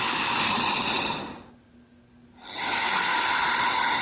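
A woman breathing strongly through the nose: a long inhale ending about one and a half seconds in, a second of near silence, then a long exhale. The breaths are paced at about three seconds each, as in a guided breathwork round.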